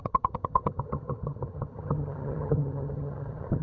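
Underwater sound of a dog swimming in a pool. A quick run of clicks slows and fades over the first second and a half, then comes a few dull low thumps from its paddling legs, over a faint steady hum.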